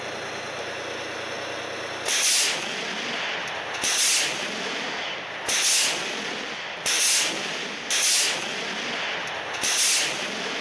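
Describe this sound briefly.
TOS-1A Solntsepyok heavy flamethrower system firing a ripple salvo of rockets.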